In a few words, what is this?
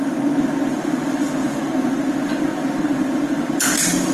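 welder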